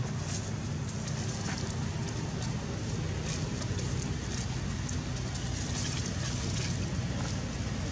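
Steady low background rumble, with a few faint, brief rustles or clicks scattered through it.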